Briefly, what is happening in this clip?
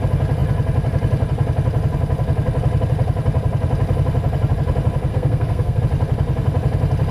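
Loud, steady running of an ATV (quad) engine, a dense low rumble that holds the same pace throughout.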